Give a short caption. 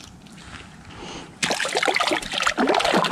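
A small yellow perch splashing and sloshing in the water of an ice-fishing hole.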